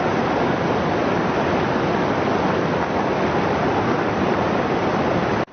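Steady rushing of a rocky mountain stream flowing over boulders. It cuts off abruptly near the end, leaving a few faint footsteps on a stony path.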